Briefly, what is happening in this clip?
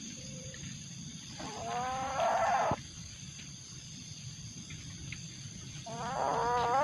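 Young Asian palm civet calling.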